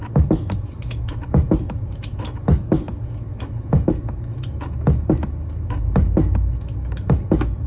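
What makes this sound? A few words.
hand tool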